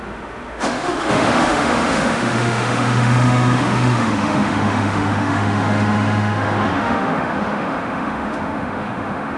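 A motor vehicle passing by. Its engine hum comes in suddenly, drops in pitch partway through and then fades away.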